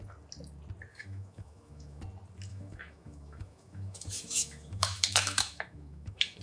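A metal spoon scraping and clicking against a small plastic cup as salted seafood (jeotgal) is scooped out, with soft wet plops as it drops into a ceramic dish. The sharpest clicks come in a cluster about four to five and a half seconds in.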